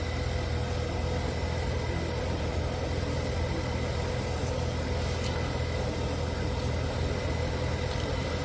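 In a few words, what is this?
pickup truck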